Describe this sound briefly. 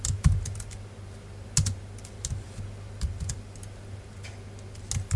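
Typing on a computer keyboard: irregular bursts of keystrokes with short pauses between them.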